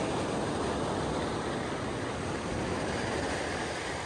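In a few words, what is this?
sea waves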